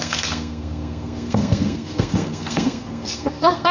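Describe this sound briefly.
A cut top section of the ash trunk cracks and breaks free as it is pushed off.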